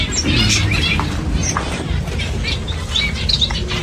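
Many small cage birds in an aviary chirping: short, high, scattered calls that overlap, with a few quick whistled glides.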